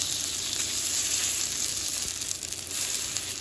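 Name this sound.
frying pan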